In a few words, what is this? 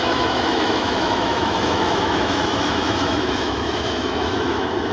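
jet airliner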